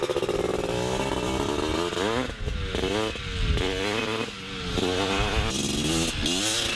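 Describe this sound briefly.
Three-wheeled ATV's engine running as it is ridden, its pitch climbing and dropping in repeated revs.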